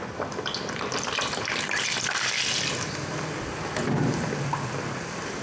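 Bhatura dough deep-frying in smoking-hot oil in an aluminium kadai, sizzling steadily while a slotted metal spatula presses it and it puffs up. The sizzle swells loudest about one and a half to two and a half seconds in, with a few light clicks.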